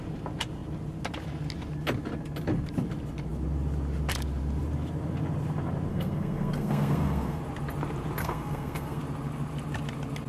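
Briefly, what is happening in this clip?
Keys jangling and clicks as the driver gets into a pickup truck.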